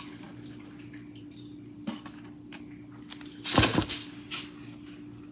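Making a sub sandwich: soft squishing and small clicks as mayonnaise is spread and lunch meat is laid on the sub bread, with a short clatter about four seconds in. A steady low hum runs underneath.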